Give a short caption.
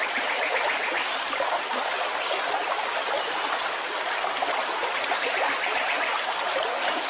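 Steady running water of a stream splashing over rocks.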